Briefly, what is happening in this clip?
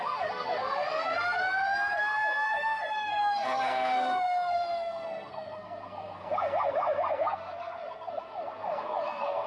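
Fire engine sirens sounding together as the trucks drive past: overlapping fast yelping sweeps and slow rising and falling wails.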